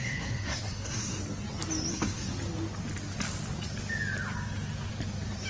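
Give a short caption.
Animal calls in the trees.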